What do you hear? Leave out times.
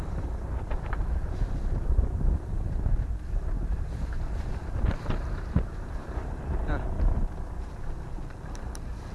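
Steady low rumble of a small fishing boat's engine running.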